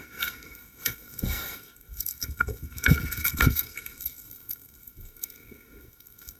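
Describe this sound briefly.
Scattered sharp clicks and knocks with brief scraping between them.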